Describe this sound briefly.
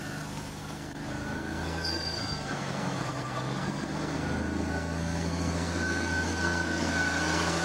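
Heavy machinery rumbling steadily with an engine-like hum and a wavering high squeal.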